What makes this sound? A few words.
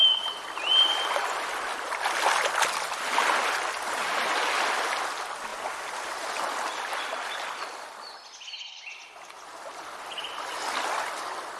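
water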